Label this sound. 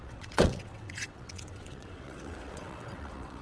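road traffic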